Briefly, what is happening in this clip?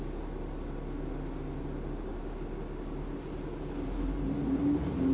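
Diesel engine and drivetrain of an Alexander Dennis Enviro 400 double-decker bus, heard inside the upper deck while it is driven.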